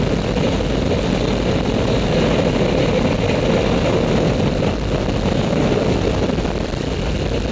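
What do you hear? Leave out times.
Steady drone of a propeller jump plane's engine and rushing air, heard from inside the cabin.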